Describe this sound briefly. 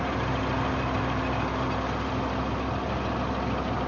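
A Fiat 480 tractor's engine running steadily under load, driving a wheat thresher whose drum and belt-driven pulleys whir along with it.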